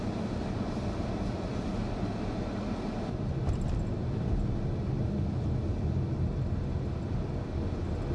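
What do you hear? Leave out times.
Steady road and engine noise of a car being driven, a low rumble with hiss on top.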